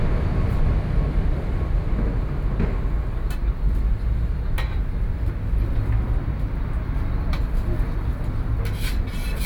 Xinjiangwancheng station, Shanghai - In the subway station entrance
In the subway station entrance, Traffic Sound, Beat sound construction site, Binaural recording, Zoom H6+ Soundman OKM II